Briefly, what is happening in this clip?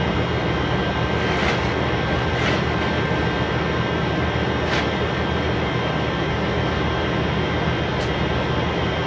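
A steady, loud mechanical drone with a thin high whine running through it, unchanging throughout, with a few brief clicks and rustles of plastic bin bags being handled.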